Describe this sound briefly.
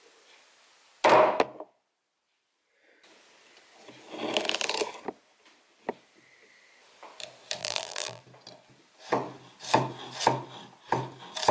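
Chinese-style cleaver chopping a carrot on a wooden cutting board.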